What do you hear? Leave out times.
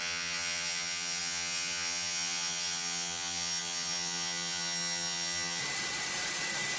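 The four PS-90A turbofan engines of an Ilyushin Il-76TD-90VD cargo jet running on the ground: a loud, steady jet roar with a high turbine whine at several pitches.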